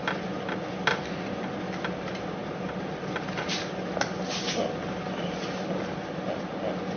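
A table knife scraping margarine across halved multi-seed buns, with a few short scrapes and clicks of the knife, over a steady low hum.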